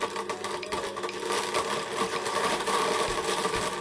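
Countertop blender motor running at speed, crushing ice cubes into a chocolate milkshake, with the ice clattering and rattling in the glass jar.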